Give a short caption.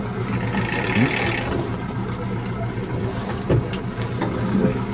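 Boat's outboard motor running steadily at low trolling speed, under the rushing and slapping of water along the hull. A few light knocks come through now and then.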